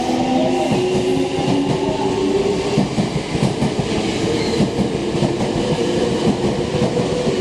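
Semboku Rapid Railway 7000-series electric train pulling out and gathering speed. Its traction motors whine, rising in pitch in steps, and the wheels clack over the rail joints.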